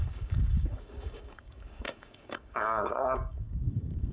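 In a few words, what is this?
voice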